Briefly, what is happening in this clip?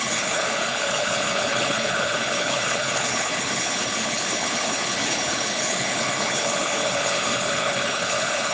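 Steady whooshing air noise of a running electric blower motor, with a constant hum underneath and no change in speed.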